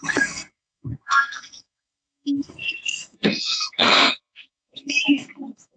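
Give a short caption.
Scattered short voice sounds, grunts and breathy exhalations, coming through the call's microphone between pauses.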